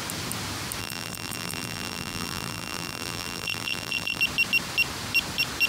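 Carp fishing bite alarm beeping: about a dozen short, high beeps at uneven spacing, starting about three and a half seconds in, as line is drawn across the alarm to give it slack. A few faint high ticks come before them.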